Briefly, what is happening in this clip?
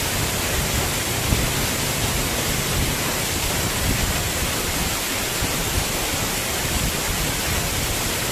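Small waterfall pouring down a rock face and splashing onto the rocks below, a steady, even rush of falling water.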